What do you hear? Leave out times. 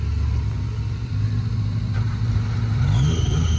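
Suzuki Samurai 4x4 engine revving up and down over and over as it works through a muddy off-road trail.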